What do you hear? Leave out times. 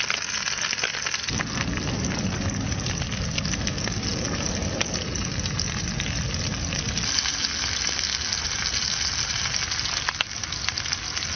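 Steaks searing in oil in a cast-iron pan, a steady sizzle throughout.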